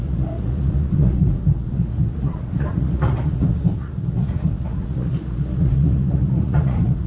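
Metro-North commuter train running, heard from inside the passenger car: a steady low rumble with scattered clicks and knocks from the wheels on the track.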